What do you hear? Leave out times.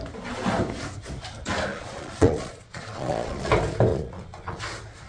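Irregular knocks, scrapes and rubbing from hand work at a window frame.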